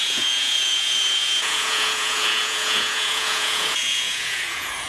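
Drill spinning a wire brush attachment against the bottom of a cast iron skillet, scrubbing off rust loosened by a vinegar soak: a steady motor whine over a scratchy scrubbing hiss that fades and winds down near the end.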